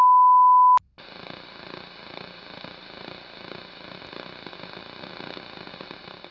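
A steady, high-pitched test tone of the kind that goes with colour bars cuts off with a click about a second in. It is followed by the even hiss of untuned television static.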